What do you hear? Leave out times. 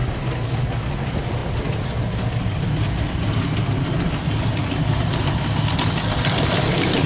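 Aristo-Craft G-scale 0-4-0T model locomotive and cars running on brass track, heard up close from on board.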